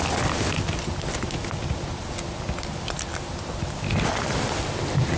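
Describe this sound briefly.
Footsteps and rustling in dry fallen leaves, with irregular crunches and crackles.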